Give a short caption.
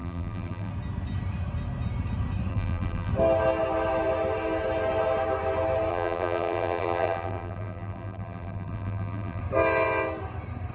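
Approaching Norfolk Southern diesel freight locomotive sounding its air horn in the grade-crossing pattern.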